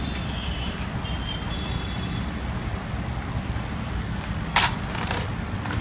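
Thin plastic cover crinkling as it is pressed and smoothed over a glass bowl, with two sharp crackles near the end, over a steady low background hum.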